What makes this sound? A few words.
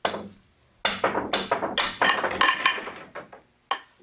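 billiard balls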